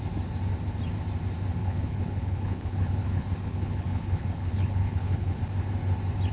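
Car engine idling steadily, heard from inside the cabin with the driver's window open.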